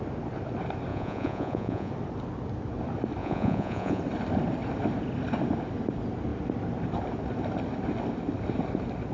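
Steady rush of a shallow river running over riffles, with wind buffeting the microphone. Several short, sharp knocks stand out above it.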